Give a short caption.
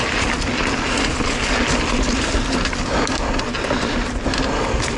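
Mountain bike rolling along a dirt singletrack.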